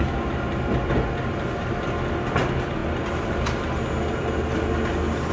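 Colour office copier running a print job: a steady mechanical whirr as the sheet feeds through, with a few sharp clicks, about two and a half seconds in, again a second later and near the end.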